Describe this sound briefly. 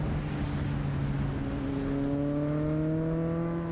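Yamaha XJR1300's air-cooled inline-four engine under way, heard over wind and road noise.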